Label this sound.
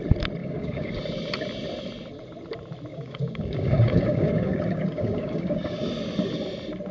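scuba regulator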